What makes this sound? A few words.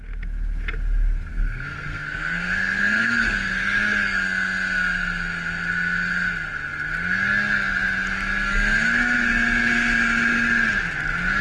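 snowmobile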